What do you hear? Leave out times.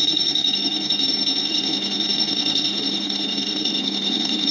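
Homemade lathe tool-and-cutter grinder running its cup grinding wheel with a steady whine and a rough lower hum.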